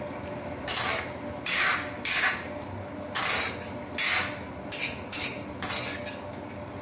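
Metal spoon scraping and knocking against an iron kadai while stirring fish pieces: about a dozen short, irregular scrapes.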